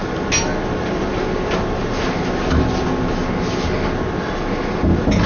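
Handling a wooden door's round metal knob: a few scattered light clicks and taps, then two dull thumps close together near the end.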